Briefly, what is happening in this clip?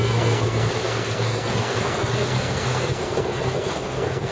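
Wind buffeting the microphone and rushing water.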